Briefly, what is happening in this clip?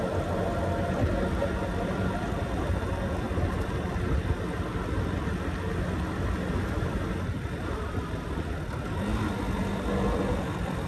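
Motorcycle engine running while riding, over a steady rush of wind and road noise. The engine note rises and falls a few times with the throttle.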